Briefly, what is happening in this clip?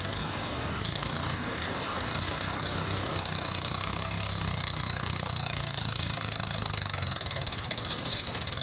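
Powertrac tractor's diesel engine running under load as it pulls a loaded trailer through loose sand.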